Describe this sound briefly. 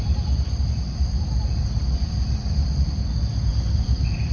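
Steady, high-pitched drone of insects, unbroken throughout, over a low steady rumble.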